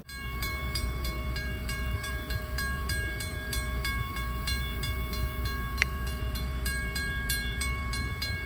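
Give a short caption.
Passenger train coach rolling past close by, a loud rumble of wheels on the rails.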